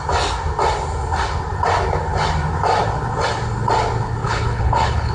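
Feet striking the floor in a wall marching drill: faint, even foot strikes about twice a second, every other one a little stronger.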